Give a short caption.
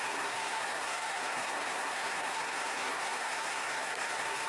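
Diesel train idling at the station platform: a steady engine hum with a thin, constant whine.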